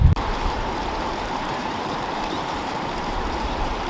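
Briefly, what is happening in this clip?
Steady rushing of running water. The sound changes abruptly several times, and a low rumble comes and goes between the changes.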